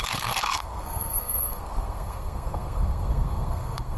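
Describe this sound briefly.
Mountain bike riding over a rough trail.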